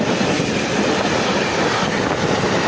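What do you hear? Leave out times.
Intermodal container freight train hauled by two electric locomotives running past at speed, a steady loud rush and rumble of wheels on rails.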